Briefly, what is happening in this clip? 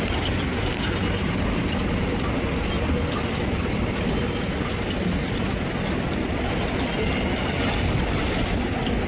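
Poolside ambience: a steady low rushing of wind on the microphone, with water splashing from a swimmer doing breaststroke drills.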